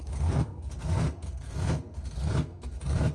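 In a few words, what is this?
truck engine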